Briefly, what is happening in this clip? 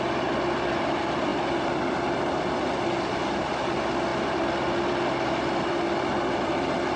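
JCB backhoe loader's diesel engine working under load as its front bucket pushes through river water, with water splashing.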